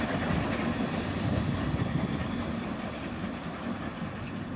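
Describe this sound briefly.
Narrow-gauge steam train passing close by, its locomotive and coaches clattering along the track with a rapid run of clicks.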